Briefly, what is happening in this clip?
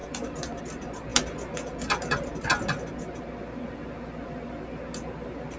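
Sparks crackling and snapping as the solder-tipped positive lead of a homemade 30-volt power-supply welder is touched against grounded sheet metal.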